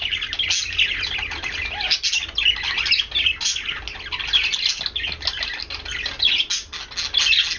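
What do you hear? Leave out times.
Budgerigars chirping and chattering continuously in quick, high twittering calls.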